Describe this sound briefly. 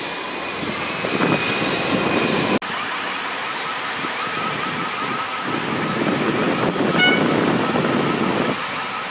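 City transit bus running and pulling away from a terminal, over steady outdoor traffic noise.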